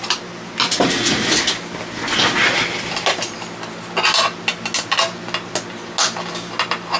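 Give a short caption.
Small metal clicks, taps and scrapes as needle-nose pliers work the bent metal tabs and parts of a tin toy robot's head.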